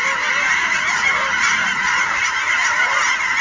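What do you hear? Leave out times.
A large flock of geese honking in a dense, continuous chorus.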